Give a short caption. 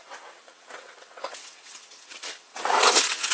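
Unboxing handling noise: scattered light taps and rustles of cardboard and plastic packaging.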